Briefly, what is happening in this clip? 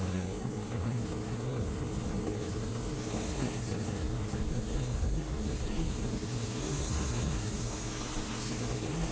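Truck engine running, heard from inside the cab over steady road and tyre noise on a wet road, its note stepping up and down several times. A faint high whine slides up and down now and then.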